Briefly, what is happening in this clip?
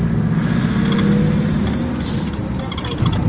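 Engine and road noise of a moving vehicle heard from inside, a steady loud rumble that swells and eases.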